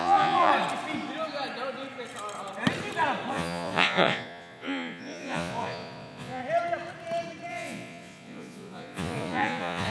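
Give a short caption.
Basketball bouncing on a gym floor in repeated knocks.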